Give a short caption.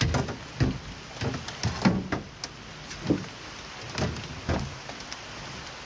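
Rain pattering on the camera and drift boat, with irregular knocks and thuds of gear being handled in the boat.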